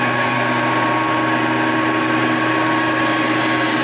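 Large surface grinder running, its grinding wheel spinning and table traversing under a spray of fresh coolant emulsion: a steady hum with several steady tones over a continuous rush. The wheel is being brought down but is not yet touching the work.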